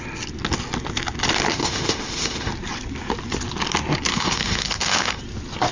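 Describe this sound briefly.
Clear plastic shrink-wrap and foil wrappers being torn off trading card boxes and crumpled by hand: irregular crinkling with short rips and crackles throughout.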